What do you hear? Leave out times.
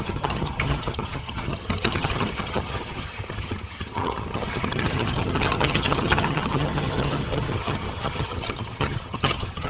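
Mountain bike riding over a rough stone-paved trail: the tyres and frame rattle and clatter over the stones, with wind buffeting the camera microphone in a low rumble that rises and falls with speed.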